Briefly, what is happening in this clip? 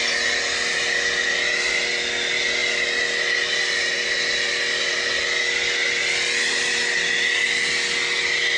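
A power tool for washing and drying a truck, with an electric motor running at a steady whine that wavers slightly in pitch.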